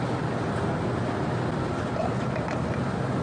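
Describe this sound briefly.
Steady whir of shop fans.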